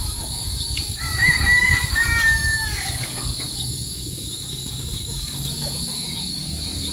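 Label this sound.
rooster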